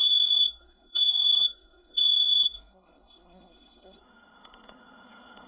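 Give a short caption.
Smoke alarm's piezo horn sounding its fire alarm.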